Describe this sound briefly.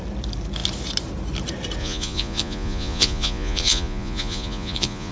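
Knife blade prying and scraping at a festoon bulb held in the metal clips of a plastic interior-light holder, making scattered small clicks and ticks.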